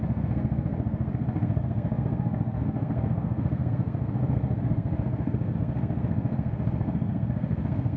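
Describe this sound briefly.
Go-kart engine idling steadily, a constant low drone with no revving.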